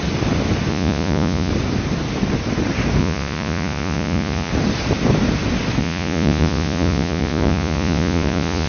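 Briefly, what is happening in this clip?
Steady rush of ocean surf with wind buffeting the camera microphone.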